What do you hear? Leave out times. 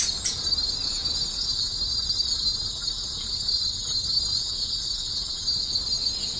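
Steady, high-pitched chorus of insects trilling without a break, with a few faint sharp clicks scattered through it.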